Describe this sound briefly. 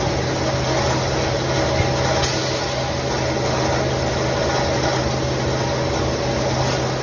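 Shop machinery running with a steady low hum under a hiss of air.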